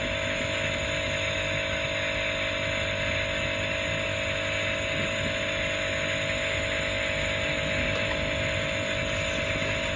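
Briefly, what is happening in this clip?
Gas torch flame hissing steadily as it heats a copper cabochon for keum boo.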